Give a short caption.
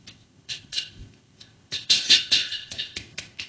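A spoon works stew solids in a metal mesh sieve set on a stainless steel stockpot while the broth is strained.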